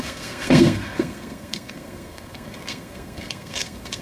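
Handling noise of a TIG welding torch being assembled: a knock about a second in, then a few light clicks as the torch's small consumables, a cup and collet parts, are fitted by hand.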